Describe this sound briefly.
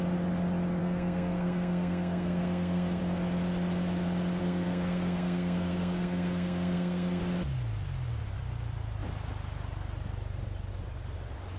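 Outboard motor of a bass boat running at a steady cruising speed, with a rush of water and wind.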